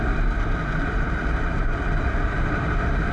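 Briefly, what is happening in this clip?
Honda TRX250 four-wheeler's engine running under throttle while riding over snow.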